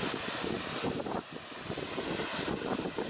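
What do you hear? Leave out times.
Volcanic steam vent (fumarole) jetting steam out of sulfur-crusted rocks with a steady, loud rushing roar.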